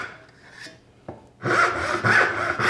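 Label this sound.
hand saw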